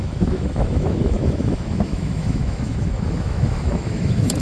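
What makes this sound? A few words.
wind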